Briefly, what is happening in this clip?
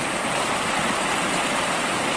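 A shallow rocky stream rushing steadily over stones and small rapids.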